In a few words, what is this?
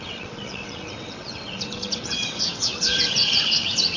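songbird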